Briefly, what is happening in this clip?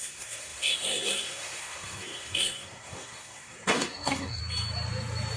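Metal clinks and rattles from a stripped Hero Splendor Plus engine crankcase as it is turned over and handled by hand.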